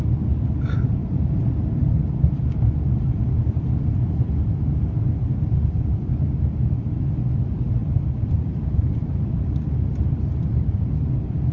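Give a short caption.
Steady low rumble of an Airbus A350-900's Rolls-Royce Trent XWB engines and rushing air, heard inside the cabin during the climb after takeoff.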